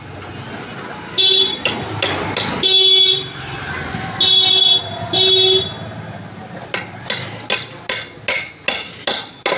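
A hammer drives a steel nail into a wooden window-frame member with about nine quick, sharp blows in the second half. Earlier there are four short toots of a vehicle horn.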